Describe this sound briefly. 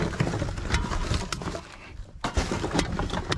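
Rummaging through rubbish in a wheelie bin by gloved hands: plastic bags and packaging crinkling and crackling, with aluminium drink cans clattering and knocking together as they are picked out.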